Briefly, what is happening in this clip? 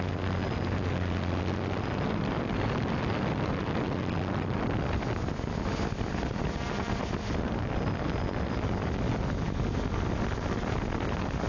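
DJI F550 hexacopter's electric motors and propellers running steadily, recorded close up on the aircraft itself, with wind rushing over the microphone. Its low hum shifts in pitch now and then.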